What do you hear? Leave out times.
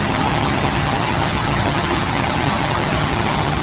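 Steady rush of a mountain stream running over rocks and a small cascade.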